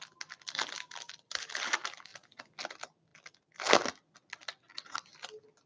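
Foil wrapper of an Upper Deck Ice hockey card pack crinkling as it is torn open and the cards are pulled out. It makes a run of short crackles and rustles, loudest about three and a half seconds in, and stops just before the end.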